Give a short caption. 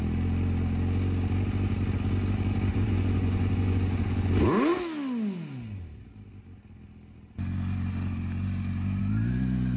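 Kawasaki Z900's inline-four engine running through an Arrow Pro Race titanium slip-on exhaust with its dB killer removed. It idles, with about six sharp throttle blips that rise and fall back.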